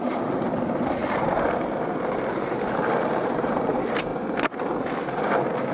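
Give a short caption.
Skateboard wheels rolling steadily over concrete and paving tiles, with a few sharp clacks of the board and trucks.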